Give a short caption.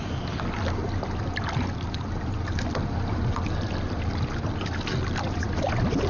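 Water sloshing and splashing around a diver in the water beside a small boat at sea, with scattered small knocks.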